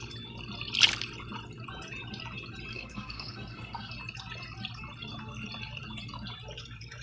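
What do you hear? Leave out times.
Pond water trickling and dripping steadily over a low hum.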